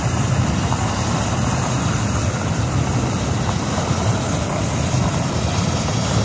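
Steady rushing noise of fast, turbulent river water, with wind buffeting the phone's microphone.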